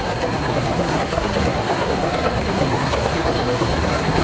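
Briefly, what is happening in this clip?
Steady wind noise rushing over a camera's built-in microphone from a moving car, with the running sound of Union Pacific 844, a 4-8-4 Northern-type steam locomotive, travelling at speed alongside.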